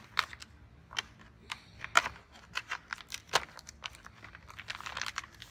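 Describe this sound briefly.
Stiff clear plastic packaging crinkling and crackling as it is cut open with scissors: a run of irregular sharp snips and crackles, a few of them louder.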